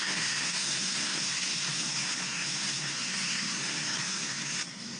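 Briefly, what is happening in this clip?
Steaks sizzling in a frying pan held over a campfire: a steady hiss.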